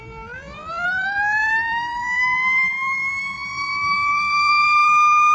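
Fire rescue truck's mechanical siren winding up: one long smooth rise in pitch that slows and levels off near the top. Near the end an air horn blasts in loudly over it.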